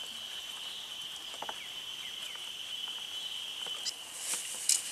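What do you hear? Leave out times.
Steady high-pitched insect drone from the riverside vegetation.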